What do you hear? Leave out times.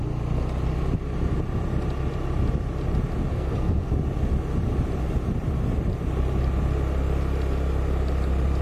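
Motorcycle engine running at a steady cruising pace, with wind buffeting the microphone.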